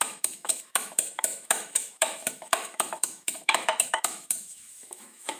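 Wooden pestle pounding in a wooden mortar, grinding chili pepper into a garlic and ginger paste: rapid, even knocks at about three to four a second that stop about four and a half seconds in.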